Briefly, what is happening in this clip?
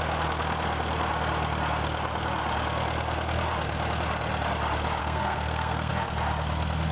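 1938 Allis-Chalmers B tractor's four-cylinder engine running steadily as the tractor is driven around.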